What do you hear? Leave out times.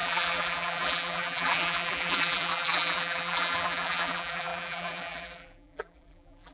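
Steam vacuum cleaner running with its extraction nozzle on fabric upholstery.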